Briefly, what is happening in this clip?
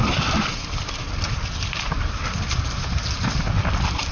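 Mountain bike rolling fast over a gravel forest trail, its tyres crunching over stones and the bike rattling and knocking.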